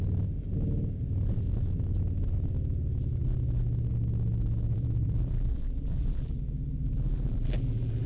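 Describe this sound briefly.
1998 Subaru Legacy's 2.2-litre flat-four engine through unequal-length headers and a straight-pipe exhaust, heard loud from inside the cabin. It cruises.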